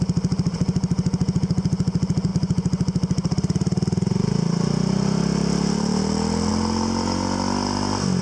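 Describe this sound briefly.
Yamaha NMAX 125 scooter's single-cylinder four-stroke engine running through a WR'S titanium oval full exhaust.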